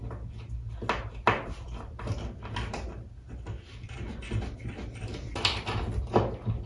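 Irregular small clicks and scrapes of a wall fitting being worked by hand against drywall, over a steady low hum.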